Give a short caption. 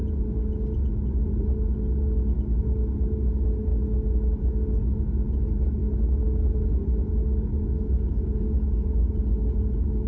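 Airliner cabin noise during taxi: the jet engines and the rolling airframe give a steady low rumble with a constant two-tone hum.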